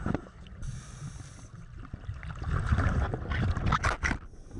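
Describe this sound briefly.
Scuba diver breathing underwater through a regulator.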